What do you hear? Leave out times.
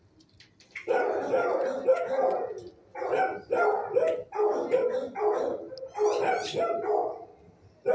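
Dogs in a shelter kennel barking over and over in quick runs.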